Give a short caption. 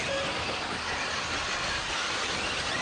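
Electric 1/8-scale RC buggies racing on a dirt track.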